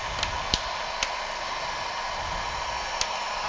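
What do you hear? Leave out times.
Heat gun blowing steadily, shrinking heat-shrink tubing around a battery pack.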